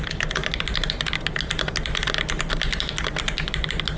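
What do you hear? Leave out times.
Continuous typing on a KBD67 MKII hot-swap mechanical keyboard fitted with Gateron Ink Black V2 linear switches lubed with Krytox 205g0 and ePBT keycaps: a dense, even stream of key clacks.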